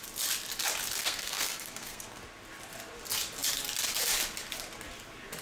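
Baseball trading cards and a foil card pack being handled, giving crinkling and rustling in two bursts: one from about half a second to one and a half seconds in, another around three and a half to four and a half seconds in.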